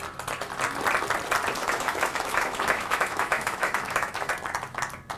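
Audience applauding, the clapping building quickly and dying away about four and a half seconds in.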